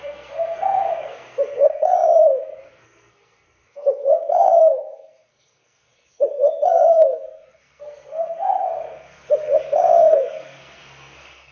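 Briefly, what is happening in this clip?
Spotted dove cooing.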